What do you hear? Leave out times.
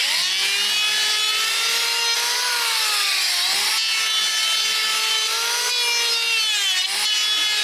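A handheld electric power tool cutting wood. Its motor whine drops in pitch each time it bites into the work and rises again as it eases off.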